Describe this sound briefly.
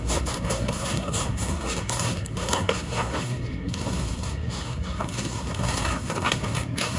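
Two pairs of scissors cutting paper sheets, making a steady run of small irregular snips along with the rustle of the paper being turned.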